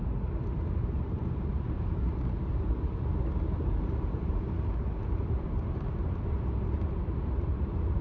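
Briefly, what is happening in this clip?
Steady low road rumble and engine noise heard from inside a car's cabin while driving on a highway.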